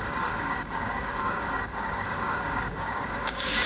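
Die-cast toy cars rolling down a plastic gravity drag-race track, their wheels giving a steady whir, ending in a sharp clack near the end as they reach the finish.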